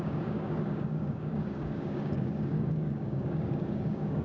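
Peugeot 106 driving under throttle, heard from inside the cabin: a steady engine drone over tyre and road noise.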